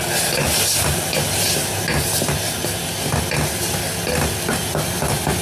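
Wooden spatula stirring onions and ground spices in an aluminium pressure cooker, with irregular knocks and scrapes against the pot over a light sizzle of frying.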